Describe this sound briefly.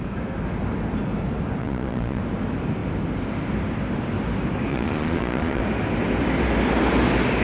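Metro train of 81-717.5M cars arriving at a station platform.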